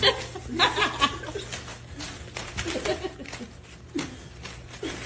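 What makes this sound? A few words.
laughter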